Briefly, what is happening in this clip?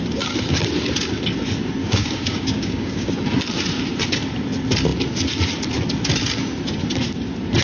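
Badminton rally: repeated sharp racket strikes on the shuttlecock, scattered irregularly, over the steady noise of an arena crowd.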